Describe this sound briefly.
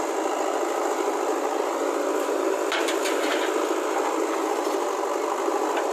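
Diesel engines of a JCB backhoe loader and a tractor running steadily at a loading site.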